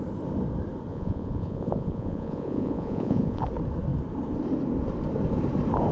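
Whitewater rapids rushing around a kayak from the paddler's seat, a loud, steady, muffled rumble, with a few short splashes from the paddle strokes.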